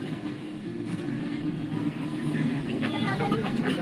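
Background crowd chatter from several people, with faint voices rising about three seconds in, over a steady low drone.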